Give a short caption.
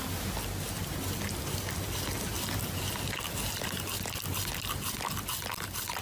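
A dog chewing and tearing at a paper mask on its face.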